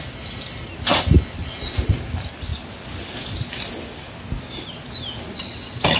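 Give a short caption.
Hand hoe chopping into weedy soil.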